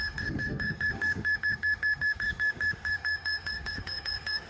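Smartphone electromagnetic-field detector app beeping rapidly at one high pitch, about seven beeps a second. Ghost hunters take this beeping for the sign of a presence.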